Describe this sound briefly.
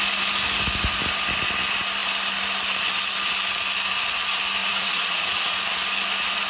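Electric angle grinder starting abruptly and running steadily while grinding down the small aluminum pin set in the shim, to finish it flush.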